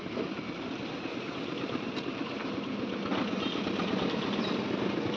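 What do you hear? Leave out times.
A motor vehicle's engine running steadily, growing gradually louder.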